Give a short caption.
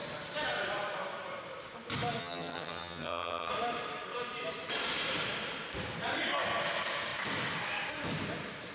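Basketball game sounds in a large gym hall: the ball bouncing on the hardwood floor, repeated short high sneaker squeaks, and voices calling out on court.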